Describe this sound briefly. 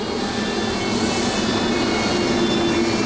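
Electric passenger train with double-deck coaches pulling into the station, its brakes and wheels squealing in several high tones while a lower whine falls in pitch as it slows.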